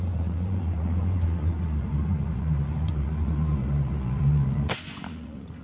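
A single sharp rifle shot firing a slug about five seconds in, which hits the target. Before the shot a steady low hum runs underneath; it is quieter afterwards.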